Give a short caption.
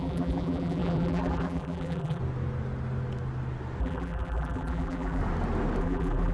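Street traffic: vehicles running and passing.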